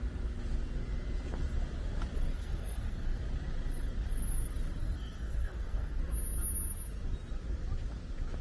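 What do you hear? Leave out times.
Busy city street ambience: steady traffic on an adjacent multi-lane road, with indistinct talk from nearby pedestrians.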